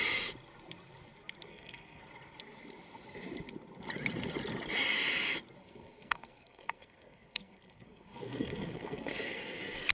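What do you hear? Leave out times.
Scuba diver breathing through a regulator underwater: a sharp hiss on each inhale.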